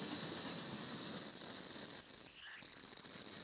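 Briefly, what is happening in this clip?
Freight cars of a manifest freight train rolling past at close range, a steady rumble of steel wheels on rail.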